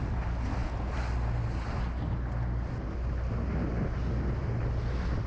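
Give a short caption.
A small open motorboat under way: its engine hums steadily under the rush of water along the hull, with wind buffeting the microphone.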